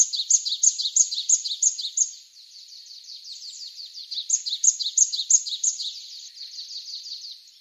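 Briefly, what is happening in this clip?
Great tit singing.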